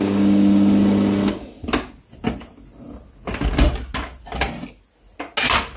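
Bosch stand mixer's motor humming steadily, then stopping about one and a half seconds in as it is switched off after whipping eggs and sugar. Then a run of hard plastic clicks and knocks as the clear splash guard is taken off the bowl and set down on the glass hob, the loudest about five and a half seconds in.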